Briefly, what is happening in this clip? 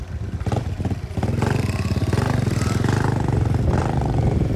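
An engine.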